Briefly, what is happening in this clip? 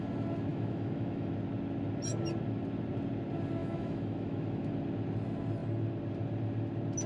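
Caterpillar motor grader's diesel engine running steadily under load, heard from inside the cab.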